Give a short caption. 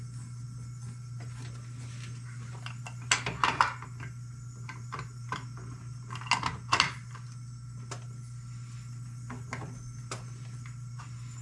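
Scattered clicks and knocks of metal engine parts being handled as a clutch and fan housing is worked onto a small two-stroke engine.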